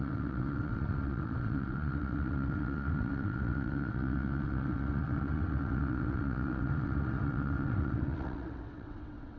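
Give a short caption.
Yamaha R15 V3's 155 cc single-cylinder engine running hard at speed, with heavy wind rush on the microphone.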